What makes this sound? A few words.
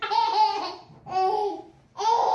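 baby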